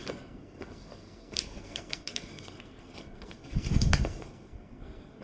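Folded paper instruction manual being unfolded and handled: soft rustling and crinkling with scattered small clicks, and a louder bump about four seconds in.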